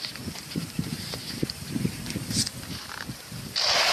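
Irregular low bumps and small clicks of footsteps on soil and a handheld bucket. Near the end comes a brief gritty rustle as a hand plunges into a bucket of Phonska NPK fertiliser granules.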